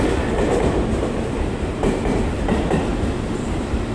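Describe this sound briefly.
Seibu 20000-series electric train pulling out of the station.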